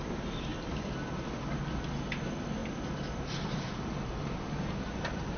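Steady hum and rumble of meat-processing line machinery, with a few sharp clicks and a brief hiss partway through.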